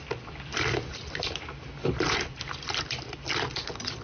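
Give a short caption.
Hands pressing, poking and kneading slime in a bowl: irregular sticky pops, clicks and squelches as the slime is squeezed and pulled apart.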